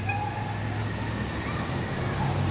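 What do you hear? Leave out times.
Steady street traffic and low wind rumble heard while moving with cyclists among cars.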